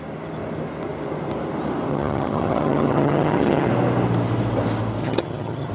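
A road vehicle's engine passing close by: a steady low hum that cuts in suddenly, swells to its loudest about midway and then eases off. Near the end a single sharp knock of a tennis ball struck by a racket.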